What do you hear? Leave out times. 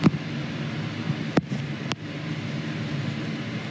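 A steady low mechanical hum with a rushing haze.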